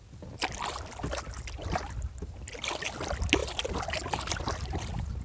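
Kayak paddle dipping into the lake, two strokes of splashing and dripping water about half a second in and again near the middle, over a low steady rumble.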